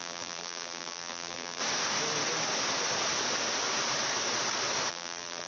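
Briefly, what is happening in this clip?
A steady, even hiss with a few light clicks of metal parts being handled on a dismantled generator engine.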